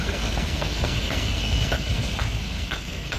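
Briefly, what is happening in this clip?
Hand hammer striking a red-hot steel pliers blank on a steel block anvil.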